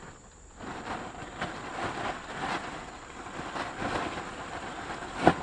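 Hands sloshing and rummaging through muddy ditch water and mud while searching for fish, an uneven splashing that starts about half a second in, with one sharper splash or knock near the end.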